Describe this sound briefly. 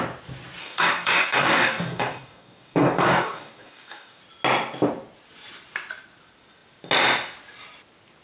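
Woodworking at a bench: faint scraping and ticks.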